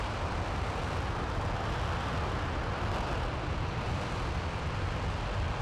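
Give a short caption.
RS-25 liquid-hydrogen/liquid-oxygen rocket engine (developmental engine E0525) firing steadily at full run during a hot-fire test: a loud, continuous rushing noise with a deep rumble underneath, holding level without a break.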